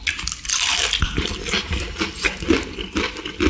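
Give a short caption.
Crisp crunching and chewing of battered fried chicken with perilla leaves, close-miked, with several people biting in a dense stream of sharp crackles.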